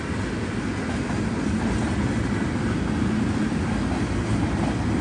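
Empty centerbeam flatcars of a CN freight train rolling past, a steady low rumble of wheels on rail.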